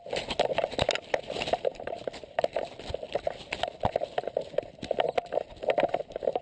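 A dog running through dry fallen leaves, heard from a camera it carries: rhythmic footfalls and leaf crunching with many sharp knocks and clicks.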